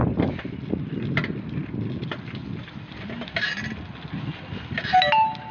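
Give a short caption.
Wind buffeting the microphone and the rumble of a KTM motorcycle and its tyres while riding along a road.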